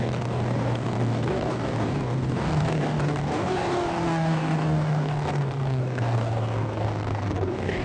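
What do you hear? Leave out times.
Elan NP01 prototype race car's engine heard from the cockpit, held at a steady high note under a heavy rush of wind and road noise.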